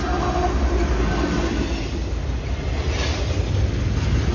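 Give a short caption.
Diesel freight locomotives sound their horn as they approach.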